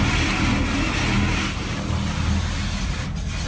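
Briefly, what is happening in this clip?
High-pressure water jets of a LaserWash 360 touchless car wash spraying against the car, a loud steady hiss heard from inside the cabin over a low machinery hum.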